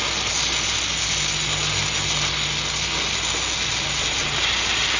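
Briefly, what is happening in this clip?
Welding on a joint of a square-tube steel frame: the torch runs continuously with a steady hiss and fine crackling.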